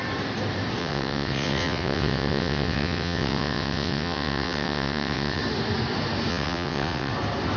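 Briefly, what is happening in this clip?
Steady low rumble of an underground train, with no clear clatter or squeal.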